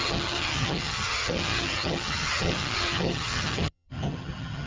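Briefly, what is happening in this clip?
Angle grinder with a sanding disc running hard against the wooden frame of a boat hull, sanding it back. Its motor whine wavers and dips several times as the disc is pressed into the wood.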